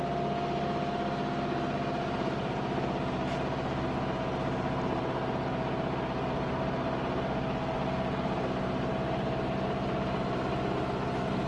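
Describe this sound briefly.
Motor launch's engine running steadily under way, a steady hum with a high whining tone.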